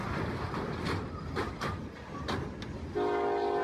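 A freight train ploughing into a semi-trailer at a level crossing: a loud rumble with several sharp bangs and crunches as the trailer is struck and crumpled. About three seconds in, the locomotive's multi-note air horn starts blowing, steady and loud.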